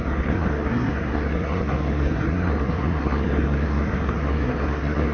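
Jet airliner cabin noise at cruise altitude: a steady rush of engines and airflow over a deep, constant hum.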